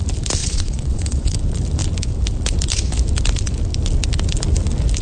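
Steady low rumble with irregular crackling clicks scattered through it, like static; one louder crack about half a second in.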